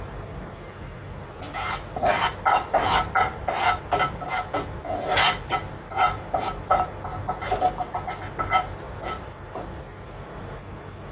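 A flat spatula scraping and spreading butter and red chilli powder across a non-stick frying pan in quick repeated strokes, starting about two seconds in and stopping near the end.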